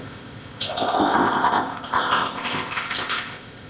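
Hot, thick strawberry-rhubarb jam being poured from a stainless steel Thermomix mixing bowl through a silicone funnel into a small glass jar: wet slopping with a few light clicks and knocks, starting about a second in and stopping shortly before the end.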